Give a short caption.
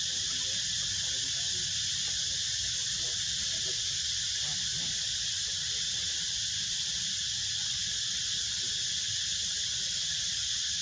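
Loud, steady high-pitched drone of insects, with faint squeals of baby monkeys beneath it.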